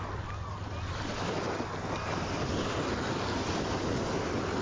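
Surf washing in steadily, with wind buffeting the microphone as a low rumble.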